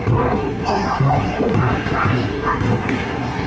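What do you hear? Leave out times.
Youth basketball game in a gym: a basketball being dribbled and bounced on the court amid spectators' voices and shouts that echo in the hall.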